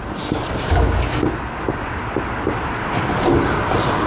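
A few faint, sharp taps and rubbing sounds, about half a second apart over the first three seconds, then a brief low hum.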